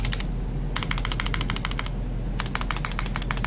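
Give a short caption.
TKD Cycle 8 tenkeyless mechanical keyboard being typed on for a sound test.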